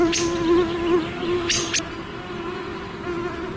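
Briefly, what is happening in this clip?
A flying insect buzzing close by.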